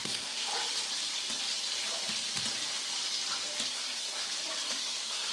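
Whole catfish deep-frying in hot oil in a wok, a steady sizzle, with a few soft knocks scattered through it.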